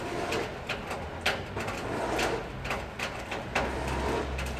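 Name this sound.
bird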